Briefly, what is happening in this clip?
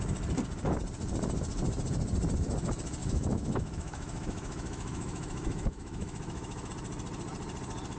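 A boat's engine running steadily, with scattered light clicks and knocks over it.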